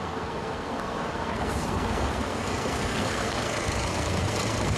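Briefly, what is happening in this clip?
Steady roadside rumble and hiss, with the low rumble building slightly.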